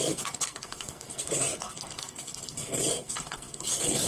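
Close-up eating sounds: a spoon clinking on a cup, sipping and chewing, in about four short bursts.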